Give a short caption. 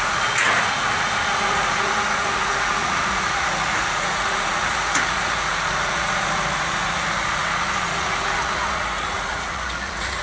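John Deere 595D wheeled excavator's diesel engine running steadily under hydraulic load as it digs and swings a bucket of soil. Two sharp knocks cut through.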